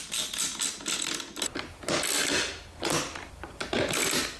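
A hand screwdriver clicking quickly, about five clicks a second, as Torx screws are tightened into the plastic speaker mount of a car door panel. Then come three louder knocks, about two, three and four seconds in.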